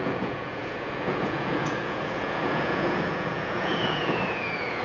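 Tokyu 2000 series electric train pulling away, with the rumble of the running gear and the whine of its Hitachi GTO-VVVF traction inverter. A high inverter tone starts about two-thirds of the way in and slides down in pitch, and more falling tones join it near the end.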